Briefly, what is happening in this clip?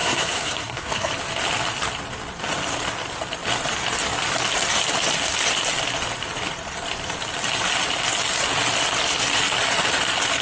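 Steady rain.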